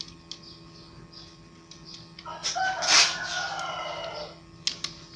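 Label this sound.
rooster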